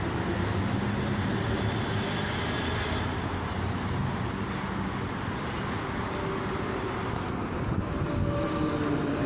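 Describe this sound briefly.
A vintage 900-series New Orleans streetcar runs in on its rails and passes close by, its running sound gliding up and down in pitch as it goes past.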